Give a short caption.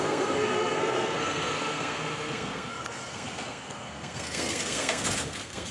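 Type E metro train arriving at the platform: wheels rumbling on the rails and the traction motors whining, the whine falling in pitch as the train slows.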